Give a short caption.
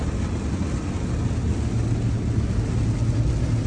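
Steady low engine rumble with a wash of wind and road-like noise, as from a running vehicle.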